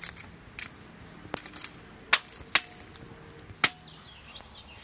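A hammer striking a laptop, cracking its plastic case, keyboard and shattered screen. A few soft knocks come first, then three sharp cracks about two, two and a half and three and a half seconds in.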